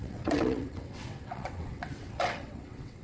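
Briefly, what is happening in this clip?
Metal rigging hardware on stacked PSD loudspeaker cabinets being handled while one cabinet is fitted onto the other.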